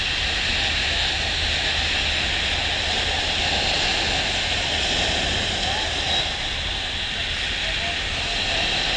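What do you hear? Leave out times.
Small, gentle waves breaking and washing up a sandy beach.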